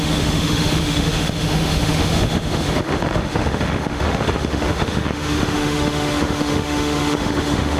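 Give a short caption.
Hexacopter's electric motors and propellers buzzing in flight, heard from the camera on board, with a steady low hum that fades and comes back as the motor speed shifts. Wind buffets the microphone throughout.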